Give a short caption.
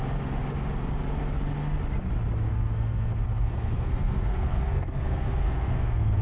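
12-valve Cummins 5.9 diesel in a Ford F250 pulling hard under acceleration. The engine note climbs and falls back several times as the truck goes through the gears.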